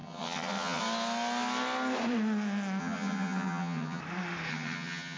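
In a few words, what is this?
rally car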